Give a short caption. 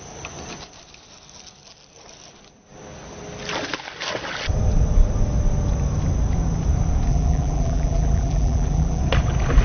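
Lake sounds from a small fishing boat: a steady high whine of insects over a low rumble of wind and water against the boat, with a few short splashes.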